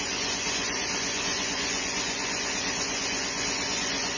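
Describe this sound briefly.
Band sawmill running steadily, its motor and band blade giving a constant mechanical drone with a high hiss.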